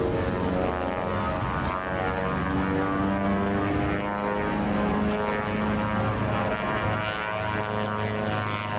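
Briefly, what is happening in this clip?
Twin Pratt & Whitney R-985 Wasp nine-cylinder radial engines of a 1943 Beech 18 running at display power, with propeller drone, as the plane dives and makes a low pass.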